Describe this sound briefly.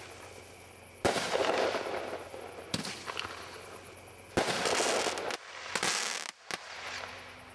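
Consumer aerial fireworks firing and bursting.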